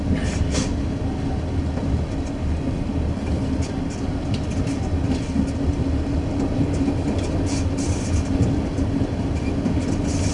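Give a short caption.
Diesel suburban railcar running at speed, heard from the front of the train: a steady low rumble and engine drone, with scattered clicks from the wheels over the track.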